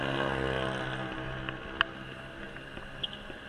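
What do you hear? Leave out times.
Motor vehicles passing a moving bicycle over steady road and wind noise.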